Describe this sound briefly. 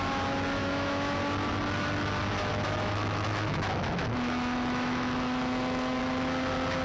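Race car engine heard loud from inside the cockpit, accelerating hard.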